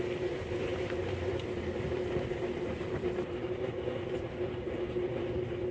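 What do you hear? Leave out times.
A steady mechanical hum.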